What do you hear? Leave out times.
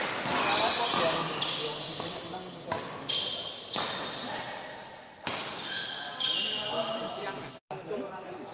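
Doubles badminton rally in an echoing indoor hall.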